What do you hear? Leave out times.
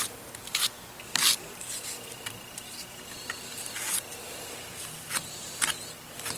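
A putty knife scraping and pressing thick joint-compound putty into HO-scale model railway track and foam, giving irregular scrapes, clicks and a few low knocks.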